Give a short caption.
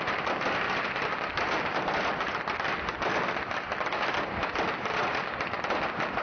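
A very long pagara, a Surinamese string of firecrackers, going off in a dense, unbroken rapid crackle of small bangs.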